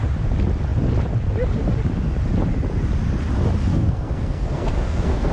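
Strong wind buffeting the microphone as a steady loud rumble, over the wash of breaking surf at the water's edge; the wind is raising choppy waves.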